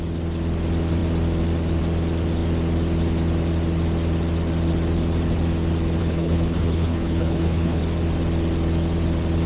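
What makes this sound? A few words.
airplane engine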